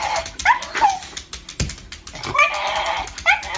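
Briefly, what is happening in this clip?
Scattered knocks and rustling.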